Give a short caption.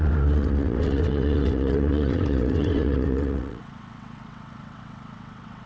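Engine and running noise heard from inside a vehicle moving across the ice, with a whine that rises and falls in pitch.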